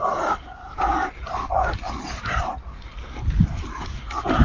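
Dog giving short, high yelping calls several times a second for about three seconds, then two low thuds near the end.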